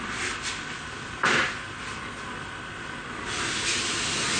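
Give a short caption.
A few faint knocks and clicks.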